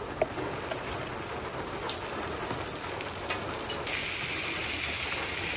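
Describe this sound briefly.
Steak frying in oil in a skillet over a wood fire.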